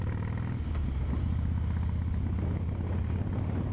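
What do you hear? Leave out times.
Harley-Davidson V-twin engine running as the motorcycle is ridden along a road, its low engine note rising and falling with the throttle.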